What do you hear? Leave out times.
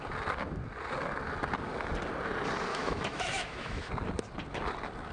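Skateboard wheels rolling over concrete and asphalt, with repeated sharp clacks of boards popping and landing.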